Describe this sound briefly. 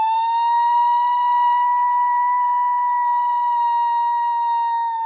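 Hand-blown coyote howler call giving one long lone howl.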